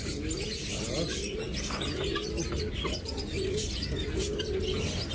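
Domestic pigeons cooing over and over in low, wavering phrases, with small birds chirping faintly at a higher pitch.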